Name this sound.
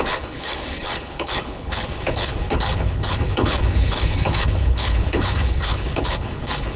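ratchet wrench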